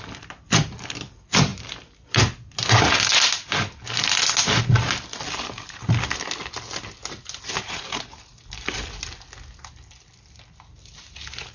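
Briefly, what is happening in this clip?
Hands kneading, folding and stretching crunchy slime studded with small beads: dense crackling, popping and sticky tearing.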